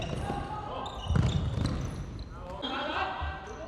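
Futsal players calling out to each other during play on a wooden indoor court, with a sharp ball strike about one and a half seconds in and the ball bouncing on the floor.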